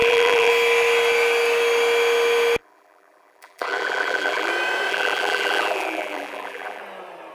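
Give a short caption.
Cordless stick vacuum cleaner motor running with a steady whine.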